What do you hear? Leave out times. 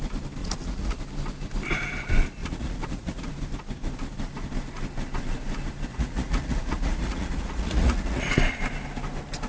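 Car engine idling with a steady low hum, heard from inside the cabin, with three brief louder noises over it.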